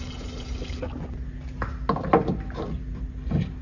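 Gasoline pouring from a gas can through its spout into a Datsun 280Z's filler neck, filling the empty fuel tank, as a steady hissing pour that trails off about halfway. Then come a few knocks and clicks from the can and the filler being handled.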